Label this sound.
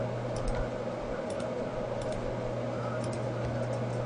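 computer mouse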